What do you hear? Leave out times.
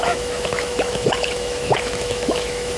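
Waterhole ambience.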